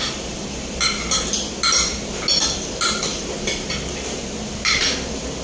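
Cutlery clinking against ceramic plates and bowls during a meal: about a dozen short, sharp clinks in quick, irregular succession, falling quiet near the end.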